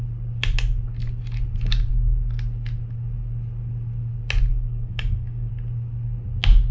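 Sharp metallic clicks and taps of a folding metal hand tool working against the parts of a Penn Spinfisher 5500SS spinning reel: scattered single clicks, then a quick run of about five near the end.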